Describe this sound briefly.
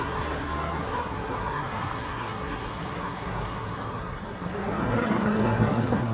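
Modified Ford Mondeo Mk4 with a quad-tip exhaust accelerating away.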